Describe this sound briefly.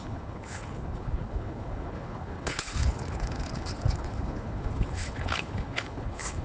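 BB gun being cocked and fired: a series of mechanical clicks and ratcheting.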